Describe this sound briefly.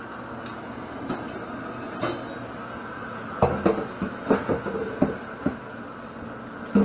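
Wooden cutting board and stainless steel colander knocking and clattering in a stainless steel sink as they are handled. There are two bursts of knocks.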